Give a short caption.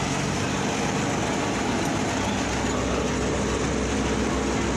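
Stone Mountain Railroad diesel locomotive running steadily as it passes close.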